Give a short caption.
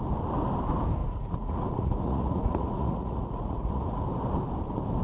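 Wind buffeting a helmet-camera microphone as the horse moves fast: a steady low rushing.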